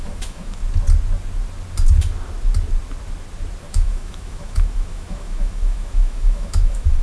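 Computer mouse clicking, a dozen or so scattered clicks at uneven intervals, over a low background rumble.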